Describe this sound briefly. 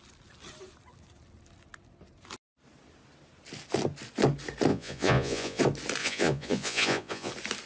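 Hands kneading and pulling apart thick slime, making a dense run of crackling, popping clicks.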